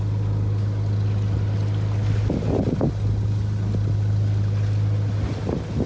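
A boat's engine running steadily under way, a constant low hum, with wind on the microphone and water noise. A short higher sound comes in about halfway, and the hum fades near the end.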